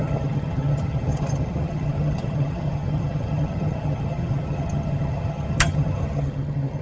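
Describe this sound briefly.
Steady low machine hum under a freezer's condensing unit.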